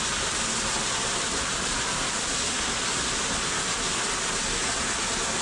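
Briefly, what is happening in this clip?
Gunite (shotcrete) nozzle spraying onto a stone foundation wall: a steady, loud rushing hiss of compressed air driving the sand-cement mix against the stone.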